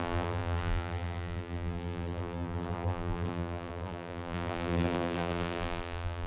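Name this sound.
ocean waves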